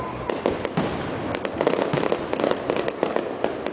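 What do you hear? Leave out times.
Aerial fireworks display.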